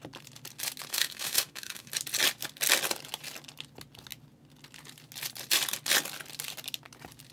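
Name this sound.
card pack wrapper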